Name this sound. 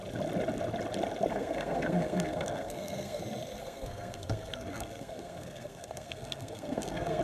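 air bubbles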